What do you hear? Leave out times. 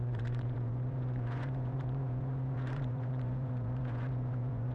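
Car engine heard from on board while driving, its note rising slowly as the car gathers speed.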